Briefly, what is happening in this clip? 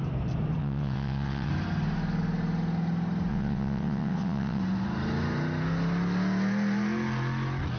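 Small-block Chevy V8 of a square-body Chevy C10 drift truck running under light throttle.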